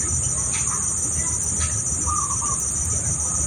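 A steady high-pitched insect drone of crickets or cicadas. A bird gives a couple of short warbling calls, one about halfway through and another near the end. A low rumble of wind or handling noise runs underneath.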